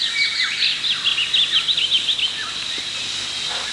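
Tropical forest ambience: a rapid string of short, high, falling chirps over a steady high-pitched drone. The chirps thin out after about two and a half seconds.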